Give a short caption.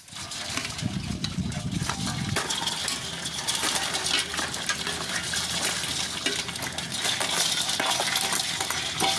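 Live rice field crabs scrabbling and clicking against the inside of an aluminium basin, a dense run of small scratches and taps, with metal tongs clinking on the rim as crabs are dropped in.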